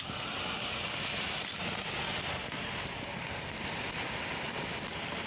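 Golden Orange ground fountain firework spraying sparks with a steady, loud hiss.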